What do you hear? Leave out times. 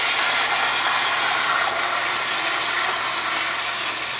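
Eljer Signature commercial toilet flushing.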